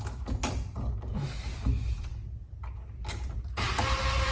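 Light clicks and handling of wires and a switch, then a Milwaukee Fuel cordless drill/driver runs in a steady whir for about a second near the end, driving down the switch's terminal screw.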